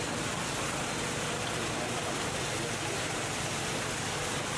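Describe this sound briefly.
Steady rushing splash of a water jet spraying into a swimming pool.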